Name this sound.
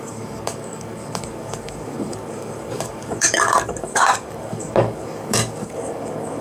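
hand tools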